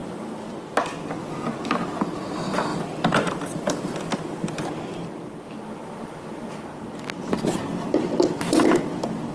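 Scattered light clicks and knocks of hands handling an inkjet printer and its cable. The louder, closer-spaced ones come about seven and a half to nine seconds in.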